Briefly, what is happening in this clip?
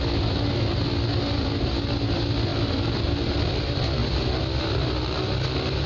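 Several motorcycles riding round inside a steel mesh globe-of-death sphere, their engines revving continuously and overlapping.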